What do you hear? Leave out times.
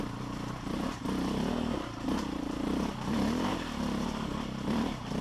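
KTM EXC enduro motorcycle engine revving up and easing off as it rides a rocky, rutted trail, with clattering knocks from stones and the bike's chassis.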